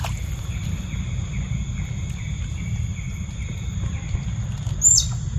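Steady high-pitched drone of forest insects over a low rumble, with a couple of faint clicks near the start. About five seconds in comes one short, sharp, high call that falls in pitch, the loudest sound.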